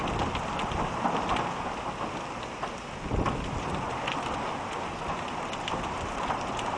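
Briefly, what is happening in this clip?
Heavy rain falling steadily on a road and pavement, with strong wind gusts hitting in low rumbles.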